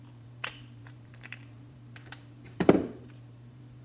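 Small metallic clicks and ticks of needle-nose pliers working the hinge pin and float of an SU carburetor's float-chamber lid. A louder metal clunk comes near three seconds in as a part meets the metal tray.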